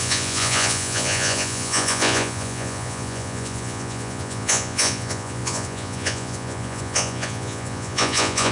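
Metal spoon stirring onions frying in oil in an aluminium pan, scraping and knocking against the pan now and then, with the most knocks in a cluster near the end. A steady sizzle runs underneath.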